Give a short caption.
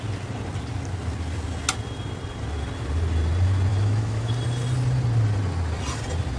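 A metal spoon spreading thick lentil masala over rice in a metal pot.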